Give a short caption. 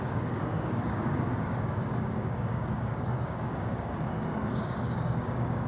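Steady low diesel engine hum of Oshkosh Striker 3000 airport fire trucks driving along a taxiway, heard at a distance with an even level.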